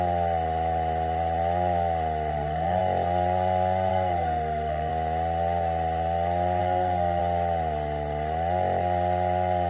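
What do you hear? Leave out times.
Chainsaw in an Alaskan mill ripping lengthwise through an oak stump, running steadily under load.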